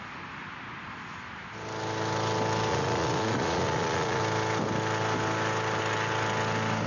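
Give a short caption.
Engine-driven inflator fan blowing cold air into a hot-air balloon envelope during cold inflation.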